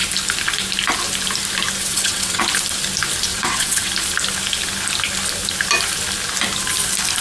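Beef kababs shallow-frying in oil in a nonstick pan, sizzling steadily, with a few sharp clicks as a spoon turns them.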